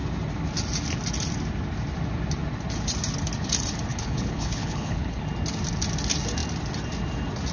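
Salt shaken from a shaker onto a raw beef brisket and aluminium foil, a light crackly patter in several short bursts, over a steady low rumble.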